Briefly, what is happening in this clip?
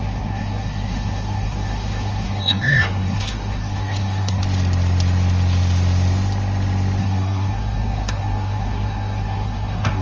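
The Alstor 834 forwarder's 3-cylinder diesel engine runs steadily while its hydraulic crane works, the engine note shifting slightly under changing load several times. A few sharp cracks of branches in the grapple stand out over it.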